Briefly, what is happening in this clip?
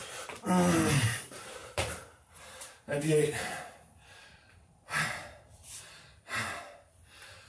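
A man's heavy, voiced gasping and groaning breaths while doing Navy SEAL burpees, labouring late in a hard set of a hundred. A couple of sharp knocks cut through the breathing.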